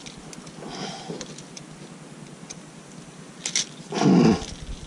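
A man's short, strained grunt about four seconds in, with faint clicks and rustling of handling fishing gear before it.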